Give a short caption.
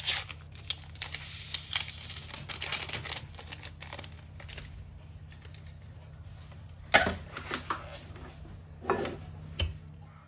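Small paper packet of vanilla sugar torn open and crinkled in the hand.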